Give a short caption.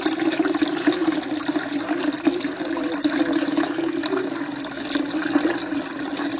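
Kitchen tap running in a steady stream into a ceramic slow-cooker crock, filling it with water over soaking grains.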